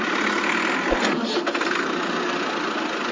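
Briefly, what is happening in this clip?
Tractor engine running.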